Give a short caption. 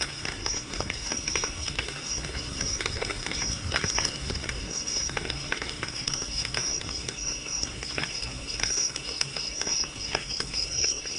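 Insects trilling steadily at a high pitch, the top note pulsing on and off irregularly, with scattered sharp clicks and crackles throughout.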